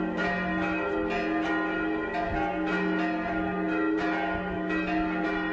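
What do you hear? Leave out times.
Church bells ringing for a funeral: several bells struck over and over in quick succession above their lingering hum.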